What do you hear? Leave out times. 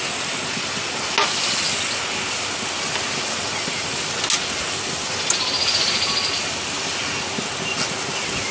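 Pork chops sizzling steadily on a hot grill grate.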